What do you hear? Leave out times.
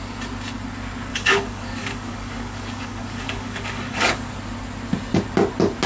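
Rubber mallet tapping ceramic floor tiles down into wet cement: a few single knocks.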